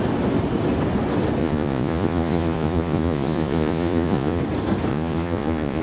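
Escalator running while being ridden: a steady mechanical running noise of the moving steps and drive, even throughout.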